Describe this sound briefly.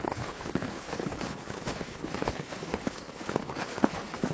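Horses' hooves crunching in packed snow, a rapid, irregular run of crackling crunches.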